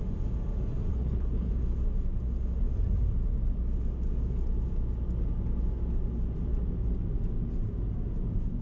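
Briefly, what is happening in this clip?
Car driving at steady speed, heard from inside the cabin: a continuous low rumble of engine and tyres on the road.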